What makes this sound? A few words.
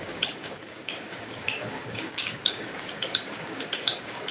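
hand fan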